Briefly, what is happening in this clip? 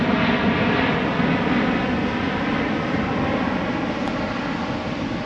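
Jet airliners climbing out overhead after takeoff.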